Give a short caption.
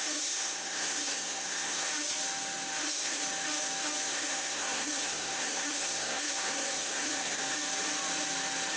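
Metal-cutting band saw running steadily with its blade sawing through a solid metal bar, a steady whine over the hiss of the cut.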